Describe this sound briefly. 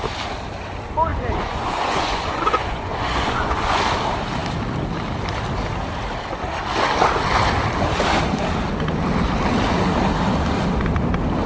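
Wind buffeting the microphone over the rush and splash of water along the hull of a sailing yacht under way, swelling and easing by turns.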